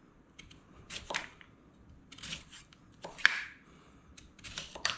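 Kitchen knife slicing a lemon into rounds on a plastic cutting board: about six short cuts at uneven intervals, roughly a second apart.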